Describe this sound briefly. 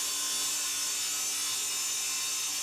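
Table saw ripping a wooden board. After a quieter stretch.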